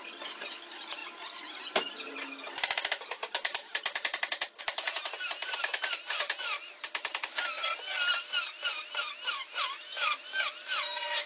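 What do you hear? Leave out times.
An electric hand planer shaves a wooden tabletop, its whine sweeping up and down in quick repeated arcs as it cuts on each pass.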